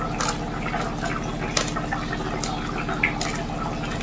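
A thin curry of bottle-gourd stems and potatoes boiling in a kadhai, bubbles popping with scattered small pops and clicks over a low steady hum.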